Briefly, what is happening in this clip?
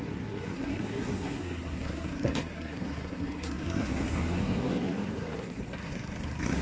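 JCB 4CX backhoe loader's diesel engine running as the machine manoeuvres on a dirt road.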